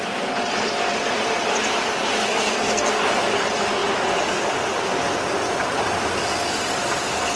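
Keihan 700-series electric train approaching slowly, giving a steady running noise of wheels on rail and its motors, growing slightly louder as it nears.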